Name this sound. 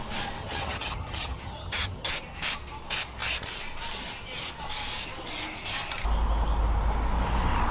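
air tool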